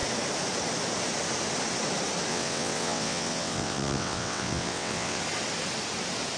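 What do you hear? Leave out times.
Small mountain waterfall, white water cascading over boulders, rushing with a steady, loud roar.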